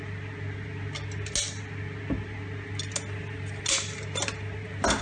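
Hand-held caulking gun clicking sharply three times, about one and a half, four and five seconds in, as its trigger and rod release are worked to squeeze glue out of the cartridge.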